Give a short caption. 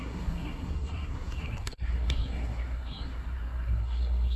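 Birds chirping in short, repeated calls over a steady low rumble.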